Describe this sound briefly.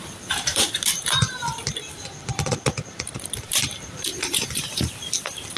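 Indian ringneck parrot making a scatter of sharp, irregular clicks and taps.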